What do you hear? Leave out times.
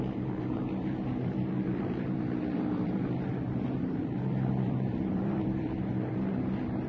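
Formation of Russian military helicopters flying overhead, their rotors and turbine engines making a steady, loud drone of low tones.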